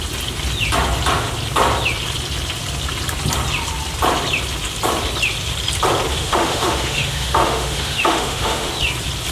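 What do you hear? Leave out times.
Crunching and chewing of crispy batter-fried enoki mushrooms, in irregular clusters of bites.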